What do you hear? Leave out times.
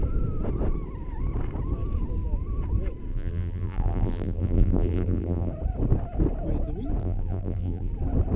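Wind buffeting the microphone as a steady low rumble, with people talking now and then over it.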